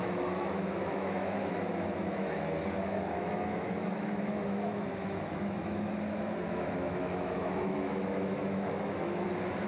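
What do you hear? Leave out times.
A pack of saloon stock car engines running at high revs together, their pitches wavering as the cars race around the oval.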